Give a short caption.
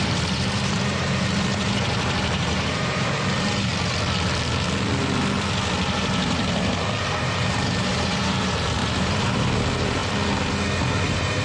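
Carlton 7015 tracked stump grinder running steadily at working speed while its toothed cutter wheel grinds a stump down into chips.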